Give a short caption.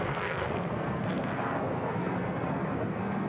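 Mitsubishi F-2B fighter's single F110 turbofan engine, a loud, steady jet noise as the aircraft banks through a tight, high-G turn.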